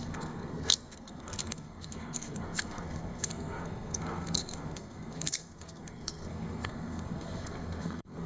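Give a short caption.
Century egg's shell crackling in sharp, irregular clicks as it is peeled off by hand, over a steady low hum.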